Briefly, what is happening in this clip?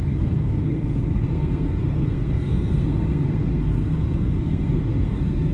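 Steady cabin noise inside a Boeing 757 on approach: the low, even roar of the jet engines and air rushing past the fuselage, with a faint steady whine above it.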